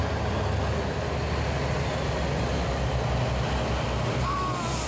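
Tatra 815 off-road truck's diesel engine running steadily under load as the truck crawls through deep mud, with a deep low rumble. A short high gliding tone sounds near the end.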